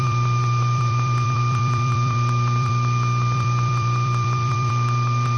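Steady electrical hum with a thin high whine in an idle broadcast audio line, with faint regular ticking.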